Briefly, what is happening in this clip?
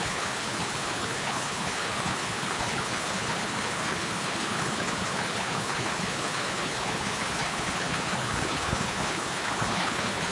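Heavy tropical downpour: a steady, loud hiss of torrential rain pouring onto flooded ground.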